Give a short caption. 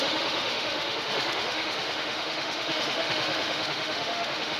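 A wooden boat's hand-cranked inboard diesel engine starting.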